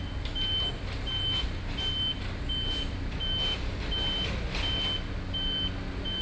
Road construction, Sony PCM D50 + Soundman OKM II
Taipei City, Taiwan